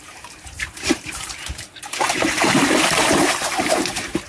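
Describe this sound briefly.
German shepherd dogs splashing and wading in a small plastic paddling pool: irregular bouts of sloshing water, with quieter stretches between.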